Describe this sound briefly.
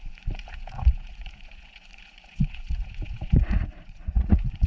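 Underwater gurgling and bubbling during a spearfishing dive, with irregular low thumps.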